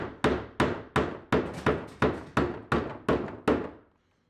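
Claw hammer driving a nail into wooden fence-picket trim on a planter box: a quick, even run of about eleven blows, roughly three a second, that stops a little under four seconds in.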